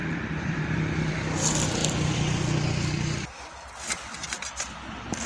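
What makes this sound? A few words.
hoe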